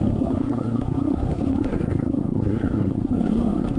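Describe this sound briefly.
Trailmaster TM29 pit bike's small four-stroke engine running while the bike is ridden. The revs rise and fall a few times, with some brief clatter.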